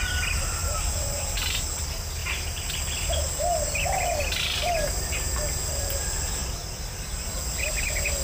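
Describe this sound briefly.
Crickets or other insects trilling steadily at a high pitch.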